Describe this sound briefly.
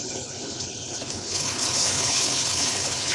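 Cardamom sugar syrup bubbling and sizzling in a wide pan around freshly fried gulab jamun.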